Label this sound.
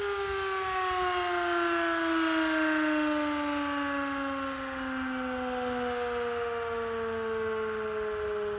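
siren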